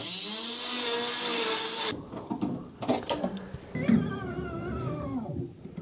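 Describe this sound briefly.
Handheld rotary tool drilling into the sheet-metal case of a K40 laser cutter, its motor note wavering as the bit bites.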